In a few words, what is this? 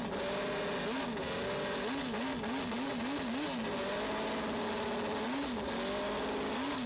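car engine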